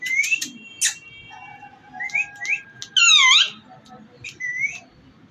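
Rose-ringed parakeet giving a series of short rising whistles and chirps, with one louder warbling call about three seconds in.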